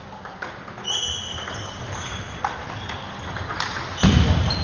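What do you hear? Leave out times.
Table tennis balls in play, clicking off paddles and tables at an irregular pace with short high pings as they bounce, over background chatter.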